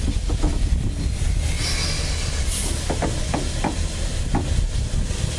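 A steam train running, heard at the coupling between the pannier tank locomotive's bunker end and the first carriage. It gives a steady rumble with wind buffeting, a hiss of steam escaping beneath the rear buffer beam, and a run of sharp clanks in the second half. A brief squeal comes just before the end.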